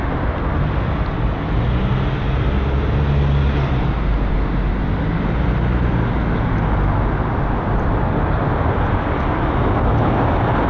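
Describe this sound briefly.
Street traffic: a steady low rumble of motor vehicles.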